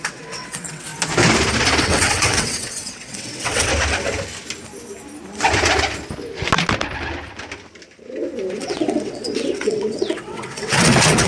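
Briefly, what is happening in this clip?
Domestic pigeons cooing.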